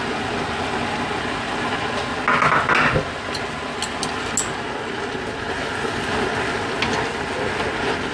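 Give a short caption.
Pork, aged kimchi and onions stir-frying in a red chili sauce in a frying pan, sizzling steadily while being stirred.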